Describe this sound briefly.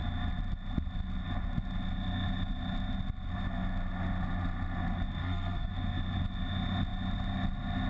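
BMW K75's three-cylinder engine running under way, its pitch slowly rising and falling with speed, mixed with heavy wind rush on the windshield-mounted camera.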